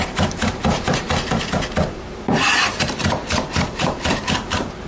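Kitchen knife rapidly mincing green onion on a wooden cutting board: quick, even chops about five a second, with a short break about two seconds in before the chopping resumes.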